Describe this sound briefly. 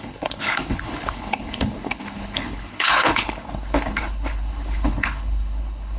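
Kitchen handling sounds: a pot, lid and utensils clattering in a run of separate knocks and clinks.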